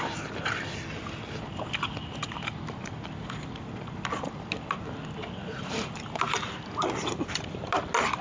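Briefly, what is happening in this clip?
A person eating crunchy food close to the microphone: irregular sharp crunches of bites and chewing of pounded santol salad and raw leafy greens.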